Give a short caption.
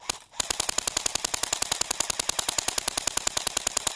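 Airsoft AK-47 Tactical electric replica firing. One shot.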